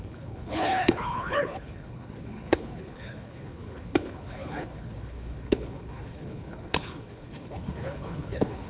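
A run of sharp single pops, about six, each a pitched fastball smacking into the catcher's mitt, over steady ballpark ambience. Scattered fan shouts come after the first pop, and a burst of many voices yelling rises near the end.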